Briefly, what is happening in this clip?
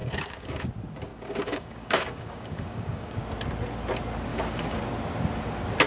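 Plastic housing and parts of an HP inkjet printer being pried, snapped and pulled apart by hand: irregular clicks, cracks and rattles.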